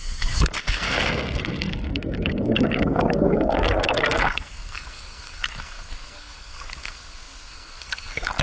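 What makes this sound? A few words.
water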